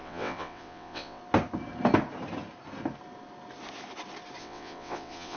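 Papers and box contents being handled: a cluster of knocks and clatter about one to two seconds in, the loudest part, then paper rustling. A faint steady whine runs underneath.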